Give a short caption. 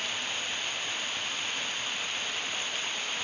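Small waterfall rushing steadily over rocks, a steady hiss of falling water.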